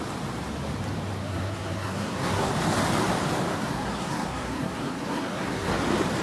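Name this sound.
ocean waves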